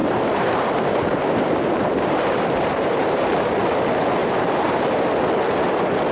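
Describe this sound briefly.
Heavy surf from a rough sea breaking and washing up a sandy beach in a steady, continuous rush, with wind blowing across the microphone.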